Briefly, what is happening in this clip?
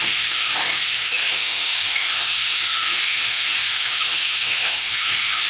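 Chicken pieces in masala sizzling in hot oil in a pan while being stirred with a spatula: a steady frying hiss with a few faint clicks of the spatula against the pan.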